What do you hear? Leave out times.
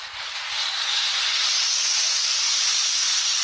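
Hornby OO gauge model train (a King class locomotive with ten Mk1 coaches) running flat out on a circle of track.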